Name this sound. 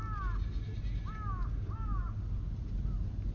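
crow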